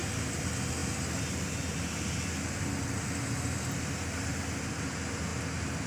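Dump truck's diesel engine idling steadily, loud and unbroken.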